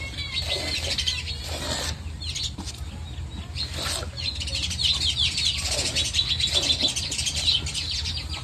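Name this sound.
birds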